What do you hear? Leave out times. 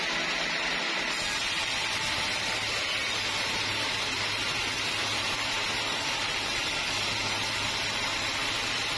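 Band sawmill running steadily as its blade saws through a teak log: a continuous mechanical hiss over a low hum.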